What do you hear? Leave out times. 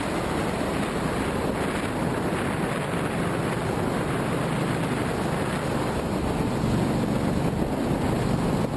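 Ducati Multistrada's L-twin engine ticking over.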